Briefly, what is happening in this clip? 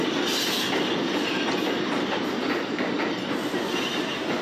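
R142 subway train running along the station track: a steady, loud rumble of wheels on rail, with a high wheel squeal that comes and goes several times.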